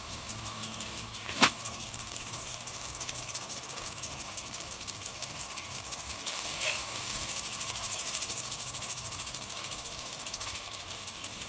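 Insects chirping in a fast, even pulse, with one sharp click a little under one and a half seconds in.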